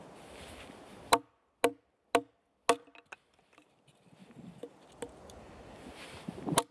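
An axe chopping a small billet of split firewood on a log into kindling. A sharp chop about one and a half seconds in is followed by three quicker knocks, then two more chops near the end, with the light rustle of handling wood in between.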